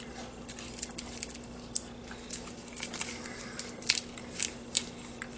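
Chewing a piece of toffee close to the microphone: irregular small sticky clicks and crackles, more of them in the second half, over a faint steady hum.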